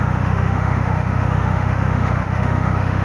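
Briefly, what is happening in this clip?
Vineyard tractor engine running steadily as it pulls a mounted cultivator and under-vine tiller through the rows.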